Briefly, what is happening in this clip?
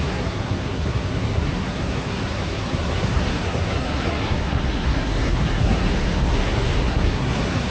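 High Force waterfall on the River Tees in spate: loud, steady rushing of heavy water plunging over the rock face and churning in the pool below.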